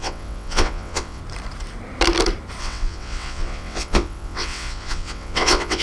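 Light plastic clicks and taps as rubber bands are worked off the pegs of a Rainbow Loom with fingers and a plastic hook. A small flurry of clicks comes about two seconds in and another near the end.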